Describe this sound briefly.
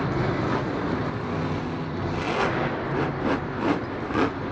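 Captain's Curse monster truck's supercharged V8 engine revving and running hard, with the pitch rising and falling.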